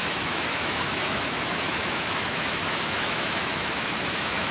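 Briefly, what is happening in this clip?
Mississippi River running water, a steady, unbroken rushing.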